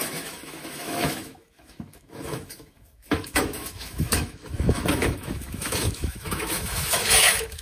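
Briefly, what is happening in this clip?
Rough clearing-out work.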